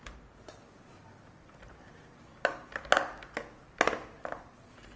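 Hands pressing raw kibbeh mixture of meat and bulgur wheat into an aluminium baking pan, with a few sharp knocks and taps against the pan clustered about two and a half to four and a half seconds in.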